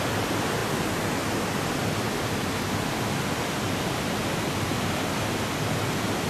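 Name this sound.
river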